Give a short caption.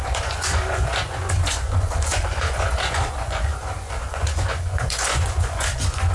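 Kittens playing with a Catit plastic trackball toy: scattered clicks, knocks and rattles from the ball batted around its circular track and from scampering paws, over a steady low hum.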